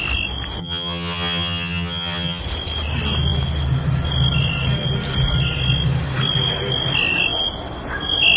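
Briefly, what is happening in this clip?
Crickets chirping.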